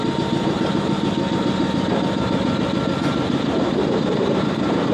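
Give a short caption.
Former Nankai 2200 series electric train, moved with the small electric locomotive Deki 3, rolling slowly along yard track.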